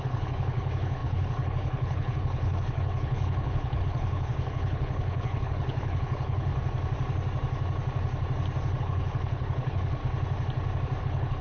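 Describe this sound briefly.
Mercedes-Benz Antos truck's six-cylinder diesel engine idling steadily in neutral, heard from inside the cab.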